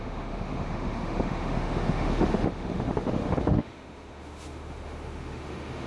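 Outdoor air-conditioning condenser running, with a steady fan and compressor noise and the rustle and knocks of handling close by. About three and a half seconds in, the noise drops suddenly to a quieter steady hum.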